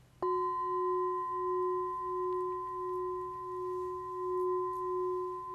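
A hand-held metal singing bowl struck once with a mallet about half a second in, then ringing on with a steady low tone and a higher overtone, the low tone pulsing slowly as it sustains.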